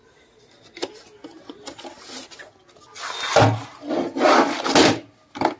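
A plastic VHS cassette scraping as it slides out of its cardboard sleeve, then a few knocks as it is set down on a tabletop and handled. The rubbing is loudest about halfway through, with a dull thud near its start.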